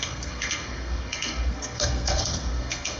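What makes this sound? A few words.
keyboard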